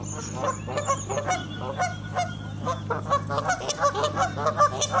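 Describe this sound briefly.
Canada geese honking.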